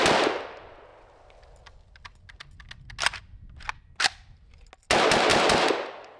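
AK-pattern rifle with a stamped receiver firing a rapid string of shots, then a few spaced single shots, then another rapid string near the end. Each burst of fire is followed by a short echo.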